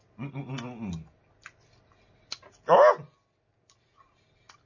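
A man chewing a mouthful of food with wet lip-smacking clicks, letting out a pleased 'mmm' hum with his mouth closed about half a second in, and a shorter, louder one about three seconds in.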